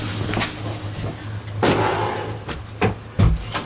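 Handling noises from boxes and packaging being moved about: a sharp click a little under two seconds in, a couple of soft knocks and a dull thump, then another sharp click near the end, over a low steady hum.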